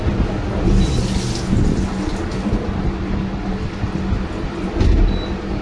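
Miyako freestanding dishwasher running, with a steady whir and water swishing inside. Two short high beeps come from its control panel as buttons are pressed, about a second in and again near the end.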